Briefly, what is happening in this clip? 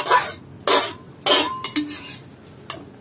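Metal spatula scraping and clanking against a metal wok while stir-fried baby corn is scooped out.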